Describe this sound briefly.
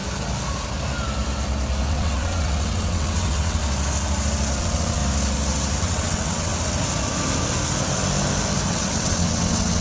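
Fire engine's diesel engine running as the truck creeps forward, under a steady hiss.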